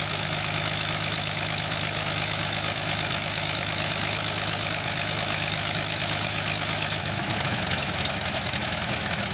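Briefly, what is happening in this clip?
Rolls-Royce Merlin 27-litre V12 aero engine running steadily at low speed on a ground-run stand, its propeller turning.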